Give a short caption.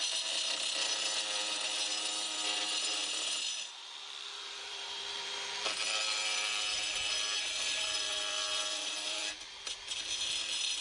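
Handheld electric power tool running almost without pause while working wood, its motor pitch shifting as it cuts. It eases off briefly a few times.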